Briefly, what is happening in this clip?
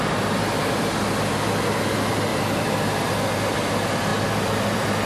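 Cessna 172's piston engine and propeller heard inside the cockpit in flight.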